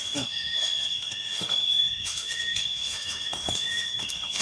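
A steady, high-pitched chorus of night insects, with footsteps and the rustle of leaves and brush as people walk through dense vegetation. A louder rustle comes near the end.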